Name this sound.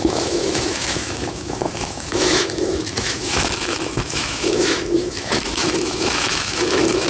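rustling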